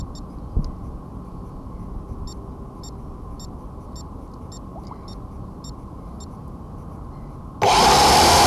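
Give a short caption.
Low rumble with soft, evenly spaced ticks.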